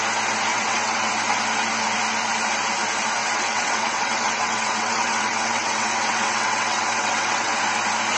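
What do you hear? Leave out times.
Electric countertop blender running at a steady speed, blending a liquid mix of melted margarine, salt and oil for bread dough.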